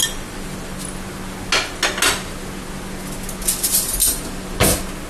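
Glass kitchenware and a metal spoon clinking and knocking. There are a handful of separate sharp clinks, with the loudest knock about four and a half seconds in.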